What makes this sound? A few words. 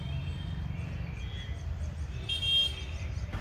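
traffic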